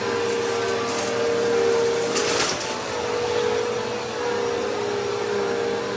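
Upright vacuum cleaner running steadily while pushed over carpet, picking up dumped dust and debris. Its motor hum wavers slightly in pitch, with a brief louder hiss about two and a half seconds in.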